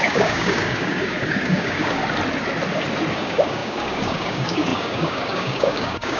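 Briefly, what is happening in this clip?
A shallow mountain stream running steadily over rocks and gravel.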